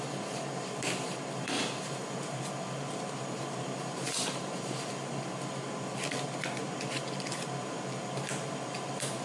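A deck of playing cards being handled, spread and laid on the table: about eight sharp clicks and snaps at irregular intervals, the loudest about one and a half seconds in, over a low steady hum.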